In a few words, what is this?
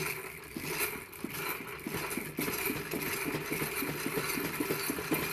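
small engine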